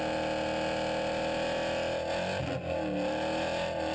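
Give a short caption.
A drag-racing car's engine held at high revs for a burnout.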